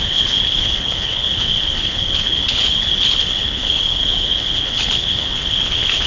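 Steady chorus of crickets trilling in the night woods, with a few sharp rustles and snaps of a deer stepping over dry leaf litter, the loudest about two-thirds of the way through.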